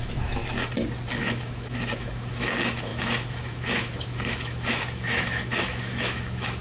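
Close-up crunching and chewing of a mouthful of cereal flakes, a quick run of crunches several times a second, over a faint steady low hum.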